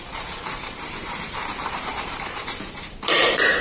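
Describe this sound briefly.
Shaving brush lathering cream onto skin with soft bristle brushing.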